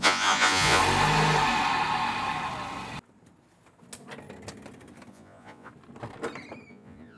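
A car engine running loudly for about three seconds and then cut off abruptly, followed by quieter scattered sounds.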